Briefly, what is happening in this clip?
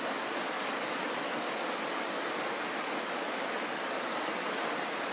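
Mountain stream rushing over rocks in small white-water rapids: a steady, unbroken rush of water.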